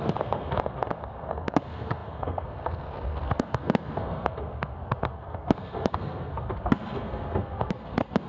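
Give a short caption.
Professional aerial fireworks display: shells bursting one after another with many sharp bangs over a continuous rumble.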